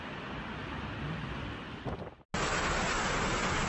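Hurricane wind and driving rain with wind buffeting the microphone. About two and a half seconds in the sound drops out abruptly and comes back louder, a second stretch of storm wind and rain.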